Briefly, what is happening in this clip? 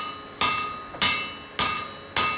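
Cross-peen hammer striking a red-hot axe head on an anvil, spreading the metal.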